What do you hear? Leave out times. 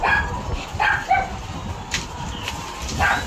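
Caged brown laying hens clucking and squawking in short, scattered calls, with sharp clicks from the plastic egg trays being handled.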